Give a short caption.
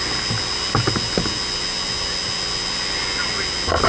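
Underwater recording from a scuba dive: a steady hiss with scattered sharp clicks and knocks, a few at a time.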